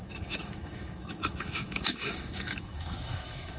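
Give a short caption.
A phone camera being handled and taken off its mount: a string of clicks and rubbing.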